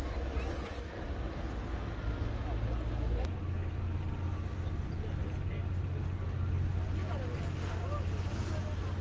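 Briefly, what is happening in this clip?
Tour ferry's engine running with a steady low drone, heard from on board along with wind and water noise.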